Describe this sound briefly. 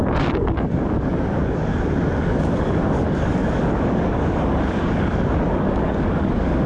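Steady loud wind rush buffeting the microphone of an action camera on a moving bicycle.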